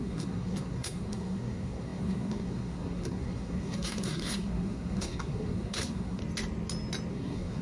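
Lever tube bender being worked on 7/8-inch copper refrigerant line: scattered sharp metal clicks and taps from the bender and tube, the loudest about half a second in and about five and a half seconds in. A steady low hum runs underneath.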